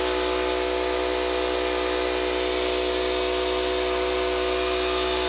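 Air compressor running steadily: a constant motor hum made of several steady tones, without change.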